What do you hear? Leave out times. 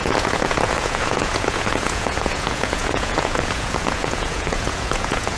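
Rain falling steadily.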